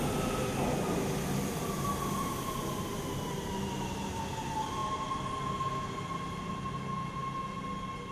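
Subway train pulling out of an underground station and running off into the tunnel, its sound slowly fading. A high whine slides down in pitch, then holds steady from about halfway.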